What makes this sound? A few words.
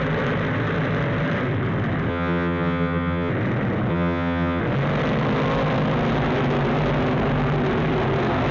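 race car engine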